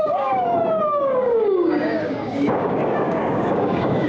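A single voice giving a long, drawn-out yell that slides steadily down in pitch for about two seconds, followed by general crowd noise in the hall.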